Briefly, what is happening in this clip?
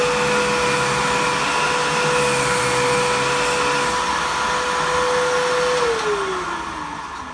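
Filter Queen Majestic canister vacuum running with a steady whine while its power nozzle is pushed over carpet.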